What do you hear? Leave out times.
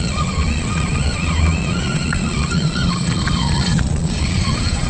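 Outdoor ambience.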